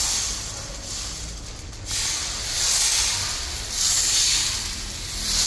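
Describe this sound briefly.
Dosa batter sizzling on a hot dosa tawa as a steel ladle spreads it out in circles; the hiss rises and falls several times.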